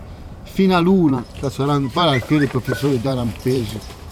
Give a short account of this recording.
Ogni giorno i ragazzi della borgata si ritrovano alle panchine davanti al campo da calcetto. Più o meno a qualsiasi ora c'è qualcuno. Parlano, discutono, ridono, commentano i fatti della borgata e quello che succede nel mondo e nella loro vita.